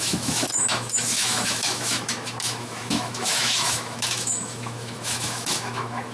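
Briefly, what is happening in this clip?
A Saint Bernard and a Great Pyrenees play-wrestling on a wooden floor: irregular scuffling and sharp clicks of paws and claws, mixed with the dogs' own vocal noises.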